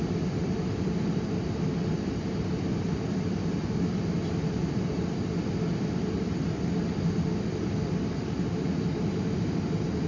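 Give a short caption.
Steady low cabin drone of a Boeing 787-9 Dreamliner airliner heard from inside the cabin, even and unchanging throughout.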